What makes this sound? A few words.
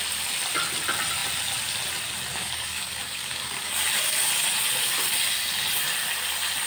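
frying fish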